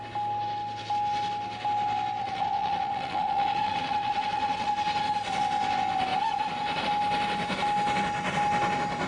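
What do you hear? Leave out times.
Steam train hauled by an E 3/3 tank locomotive approaching and passing on a curve.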